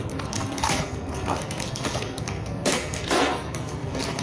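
A plastic-wrapped tablecloth package being handled on a counter: crinkling of the plastic wrapper with several sharp taps and knocks, the loudest two about two and a half seconds in.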